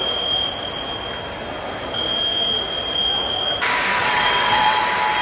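On-scene sound of a fire in an airport terminal hall: a steady rushing noise with a thin, high, steady tone that drops out and comes back. About three and a half seconds in it cuts abruptly to a louder hiss carrying a lower steady tone.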